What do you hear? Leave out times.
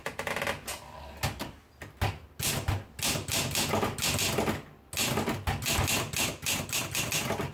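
Olympia manual portable typewriter being typed on: fast runs of sharp clacking keystrokes broken by a few short pauses.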